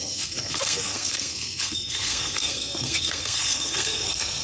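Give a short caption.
Dry red dirt clumps crumbled by hand, the crumbs and grains sifting and pattering onto a heap of loose dirt, with many small crisp crackles as the clumps break.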